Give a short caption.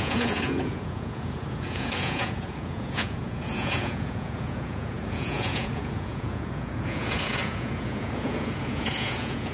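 A manual chain hoist on a tripod over a borehole.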